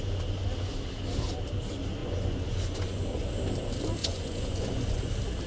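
Steady low rumble of a passenger railway carriage running along the track, heard from inside the carriage. A thin high tone comes in about halfway, and there is one sharp click shortly after.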